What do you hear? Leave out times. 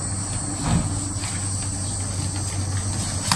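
Steady high chirring of insects over a low steady hum.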